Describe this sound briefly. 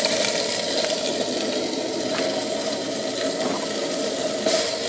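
Homemade waste-oil burner running with a steady, rough rumble, with a few faint clicks, as it burns oil contaminated with water and struggles to boil the water off.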